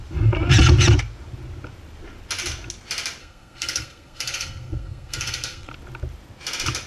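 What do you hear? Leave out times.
Footsteps and scuffs on a floor strewn with rubble and peeling plaster, with gear knocking, as a player moves through a derelict corridor.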